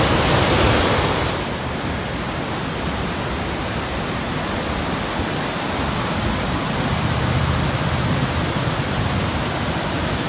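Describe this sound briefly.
Muddy floodwater, swollen by heavy rain, rushing and churning over a concrete weir in a river diversion channel: a steady, loud rushing noise.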